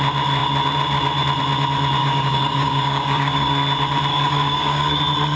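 Homebuilt drone's motors and propellers running steadily in flight, a loud whine made of several steady tones over a rushing hiss, recorded close up by the camera on board.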